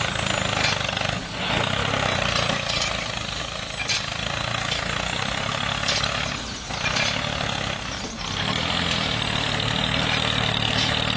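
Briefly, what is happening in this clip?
Tractor engine running steadily.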